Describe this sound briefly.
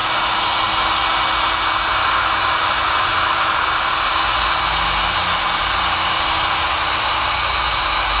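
Handheld electric heat gun running steadily: a constant rush of blown air with a steady motor hum, held over wet epoxy resin to spread the white layer into foam-like cells.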